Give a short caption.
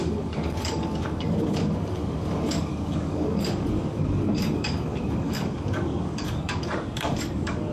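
Lifting chains clinking and clicking irregularly as the engine is hoisted out of the engine bay, over a low rumble.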